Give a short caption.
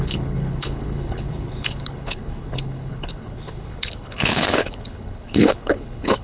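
A person eating river snail curry: chewing and crunching.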